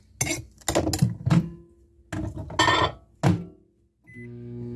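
Glass cup clinking and knocking as it is handled at a microwave, with a louder knock about three seconds in. About a second later a short keypad beep sounds and the microwave starts up with a steady hum, heating lure plastic.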